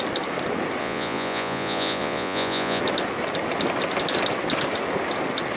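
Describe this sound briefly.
Rain falling.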